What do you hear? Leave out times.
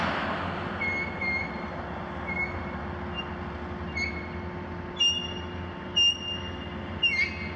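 Cars passing on the road close by, each one swelling up and fading away.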